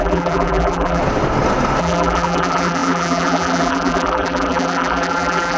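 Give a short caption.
Vitamix Ascent A3500 blender running, liquefying frozen berries, fruit, greens and water into a smoothie.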